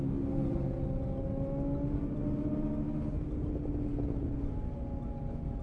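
Motorcycle engine pulling at road speed, its note climbing slowly as the bike accelerates, then changing to a different steady note about four and a half seconds in.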